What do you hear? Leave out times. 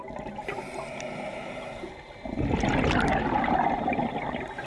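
Scuba diver breathing through a regulator underwater.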